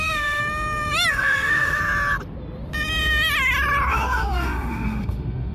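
Tabby cat, pregnant, giving long angry yowls at a hand reaching to pet it: a threat before biting. The first yowl is held steady with a brief wobble; after a short break a second one slides down in pitch as it dies away.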